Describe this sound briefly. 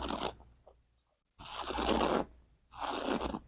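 Wine taster slurping, drawing air through a mouthful of wine to aerate it on the palate.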